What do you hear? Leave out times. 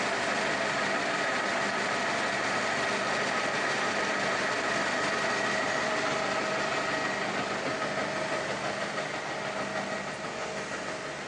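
Skoda SD160 heavy-duty lathe running, turning a workpiece.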